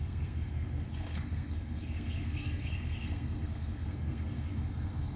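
Steady low rumble of an idling engine, with a few faint bird chirps about halfway through.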